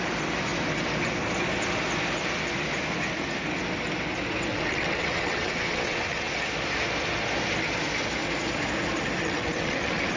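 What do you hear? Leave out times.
Engine-driven soybean threshing machine running steadily: a loud, continuous mechanical noise from the engine and threshing works.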